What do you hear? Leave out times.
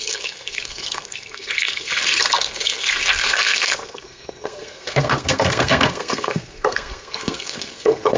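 Hands tossing and kneading raw chicken drumsticks in a plastic basin to work in the seasoning: irregular wet squelches and slaps of the meat.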